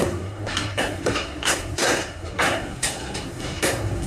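Irregular sharp clicks and knocks of xiangqi pieces being handled and set down on a wooden board, and a chess clock's button being pressed, the loudest knock about two seconds in.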